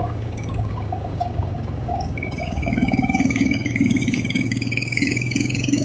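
Motorcycle engine running while riding, with a steady low hum and wind on the microphone. From about two and a half seconds in, a rougher, wavering sound joins and lasts until near the end.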